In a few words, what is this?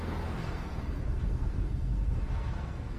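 elephant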